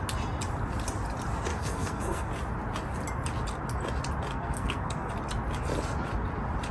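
Eating at the table: scattered small clicks of chopsticks and a spoon against ceramic bowls, along with the sounds of eating congee, over a steady low background noise.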